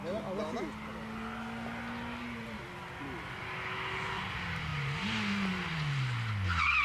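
Renault Clio rally car's engine pulling hard as it approaches, getting louder, then the revs fall steeply as the driver brakes. It ends with a short, loud tyre squeal as the car turns into a tyre-stack chicane.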